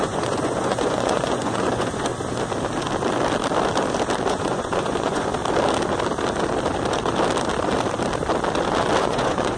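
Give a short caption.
Wind rushing and buffeting over the microphone of a Yamaha Ténéré 250 motorcycle riding at road speed.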